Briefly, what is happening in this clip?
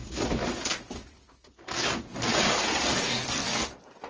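Ceiling panelling being pried and torn down with a long bar, cracking and ripping loose while debris falls, in rough bursts.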